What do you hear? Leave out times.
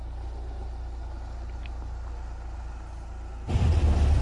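Fiat Toro pickup driving slowly over a sandy dirt track.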